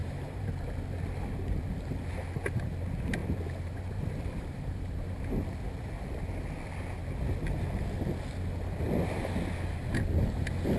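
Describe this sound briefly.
Yamaha 70 hp outboard motor running steadily at trolling speed, about 1,200 RPM, a low even hum.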